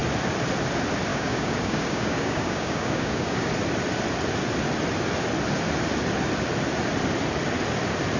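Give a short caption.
Whitewater river rushing over boulders in rapids, with a waterfall pouring into it: a steady, unbroken rush of water.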